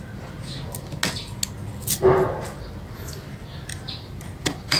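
Bonsai pruning shears snipping side branches: a handful of sharp clicks, the loudest about a second in and again near the end. A short, duller sound comes about halfway through.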